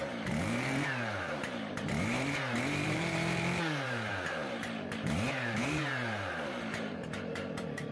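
Stihl 088 Magnum chainsaw's 122cc two-stroke engine revved in a series of quick throttle blips, one held at high revs for about a second, then dropping back to a steady idle near the end.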